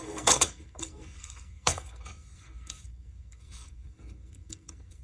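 Light clicks and taps of small craft pieces and tools handled on a worktable: a few sharper clicks in the first two seconds, then faint scattered ticks.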